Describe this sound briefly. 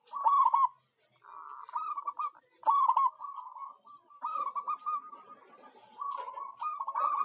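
Zebra dove (perkutut) calling again and again.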